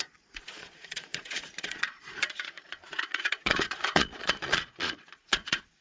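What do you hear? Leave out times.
Slatted table-top panels clicking and rattling against each other and against a plastic storage box lid as they are handled and set in place, in several bursts of quick knocks with short pauses between.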